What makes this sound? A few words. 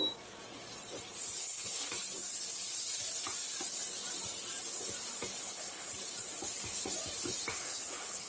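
frying pan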